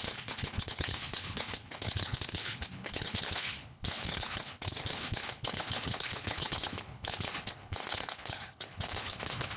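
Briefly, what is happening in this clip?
Crackheadz novelty ground firework burning, throwing off a dense, rapid crackle of small pops, with a handful of short breaks.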